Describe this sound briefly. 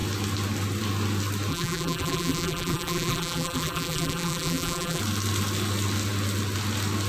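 Chopped onions and tomatoes sizzling in hot oil in a metal kadai, stirred and scraped with a metal spatula.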